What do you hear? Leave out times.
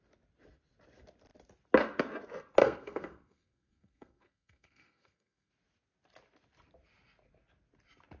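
Paper and cardboard gift packaging being handled and unwrapped: intermittent rustling and crinkling of paper, ribbon and box.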